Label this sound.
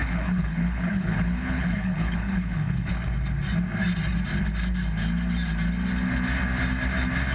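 UTV engine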